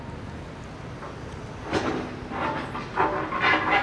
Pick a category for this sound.
Soundscapes > Urban